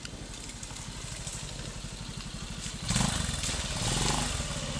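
Classic trials motorcycle engine running at low revs, the note getting steadily louder as the bike comes closer, then much louder from about three seconds in.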